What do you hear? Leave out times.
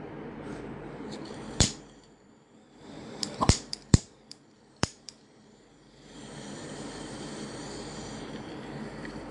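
Sharp clicks and knocks of close-up handling over a steady hiss.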